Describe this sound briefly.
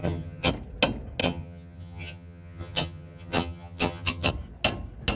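Hand tools on a car's front suspension.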